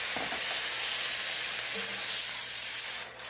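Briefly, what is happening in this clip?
Water poured into a hot skillet of sautéed onions, mushrooms, celery and flour roux, sizzling steadily.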